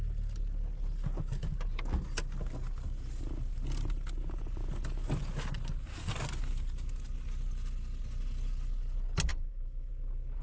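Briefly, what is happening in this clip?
Peugeot 405 car's engine and road noise heard inside the cabin while driving on a rough dirt road, a steady low rumble with scattered knocks and rattles from bumps.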